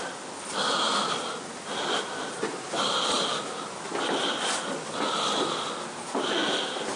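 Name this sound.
breathing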